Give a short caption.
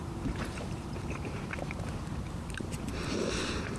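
A person chewing a toasted grilled sandwich, with scattered small crunches and clicks.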